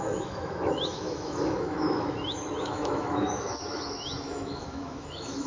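Small birds chirping, short curved calls repeating about once a second, over a steady lower background noise.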